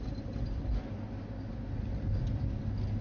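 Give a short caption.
Steady low engine and road drone heard inside a moving pickup truck's cab, with scattered light clicks and jingles from keys hanging in the cab.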